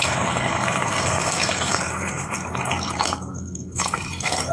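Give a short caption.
Water poured into a hot kadai of frying mustard greens and spices, hissing and sizzling.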